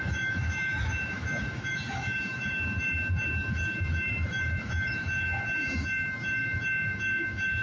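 Freight cars of a passing freight train rolling by close up: a low rumble with irregular wheel clatter, and a steady high-pitched squeal over it.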